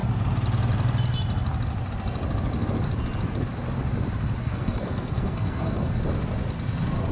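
Busy road traffic from a moving bicycle: trucks, cars and motorbikes running, under a steady rumble of wind on the microphone. The sound breaks off abruptly for a moment near the end.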